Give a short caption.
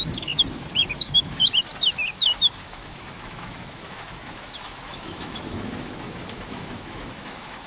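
Thunder rolling over steady rain.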